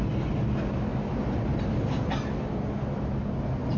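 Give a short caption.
Intercity bus on the move, heard from inside the cabin: a steady engine drone and road rumble, with a few faint clicks and rattles.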